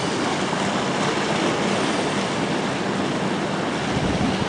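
Steady wash of the sea along a rocky shore, with wind on the microphone adding a low rumble near the end.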